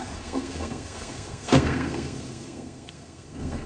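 KONE elevator car's sliding doors closing, ending in a sharp thump about two seconds in, with a softer knock near the end.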